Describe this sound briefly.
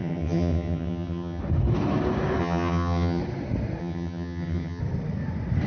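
Outdoor urban background noise.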